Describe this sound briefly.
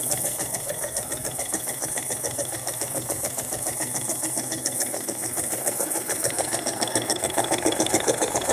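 Small homemade single-cylinder steam engine running fast on its first run.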